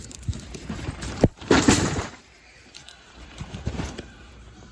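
Cardboard Hot Wheels shipping cases being handled in a shopping cart: a sharp knock about one and a half seconds in, then a loud half-second cardboard scrape, followed by quieter rustling and bumping.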